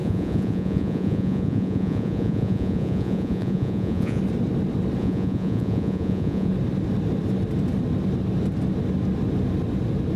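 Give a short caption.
Cabin noise inside an Embraer E190 airliner taxiing: a steady low drone from its turbofan engines.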